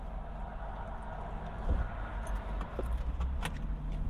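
Low steady hum of a vehicle idling, with a dull thump about two seconds in and a few light clicks and rattles.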